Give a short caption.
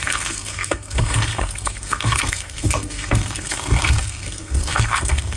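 Water splashing and dripping as something is handled in it, with scattered small knocks.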